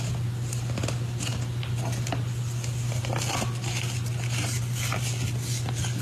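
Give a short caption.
Soft paper rustles and handling noises as a picture book is opened and its pages turned. A steady low hum runs underneath.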